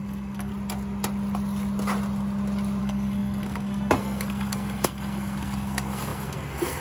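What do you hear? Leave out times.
Miller rear-load garbage truck running its hydraulic packer: the engine revs up to drive the blade as it sweeps and compacts trash bags in the hopper, with knocks and clunks from the mechanism.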